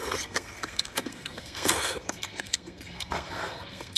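Close-miked eating sounds: noodles being slurped from a bowl of chili broth and chewed, with many small wet clicks and smacks and two longer noisy slurps, one at the start and one about two seconds in.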